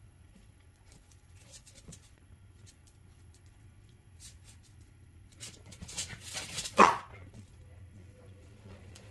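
A dog at play with a cat: faint clicks and scuffling, then a single short, sharp bark a little after six and a half seconds in.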